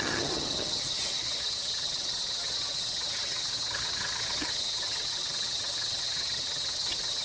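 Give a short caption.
Steady, high-pitched insect chorus.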